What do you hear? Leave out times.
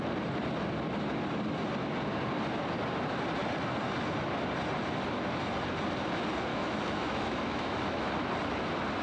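Montreal Metro diesel work tractor hauling a wagon as it approaches through the tunnel into the station, a loud, steady engine-and-rail rumble echoing off the vault.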